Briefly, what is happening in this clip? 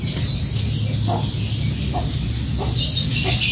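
Small birds chirping in short scattered bursts.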